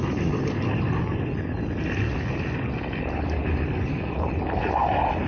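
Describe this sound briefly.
Steady wind rush on the microphone and choppy water lapping against a small boat's hull.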